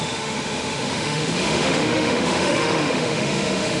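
1984 Ford Bronco II's 2.8 V6 engine, running on a newly fitted Holley Sniper EFI, idling hot just after a hot start. From about one and a half seconds in, its pitch rises and falls twice.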